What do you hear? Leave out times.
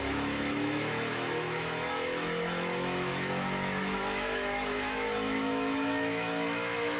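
427 cubic-inch small-block Chevrolet stroker V8, carbureted and without nitrous, making a full-throttle dyno pull: the engine note climbs steadily from about 3,700 to about 6,700 rpm.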